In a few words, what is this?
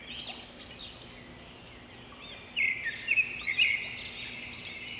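bird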